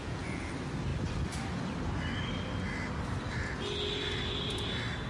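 Crows cawing several times over steady outdoor background noise, with a held higher tone joining about four seconds in.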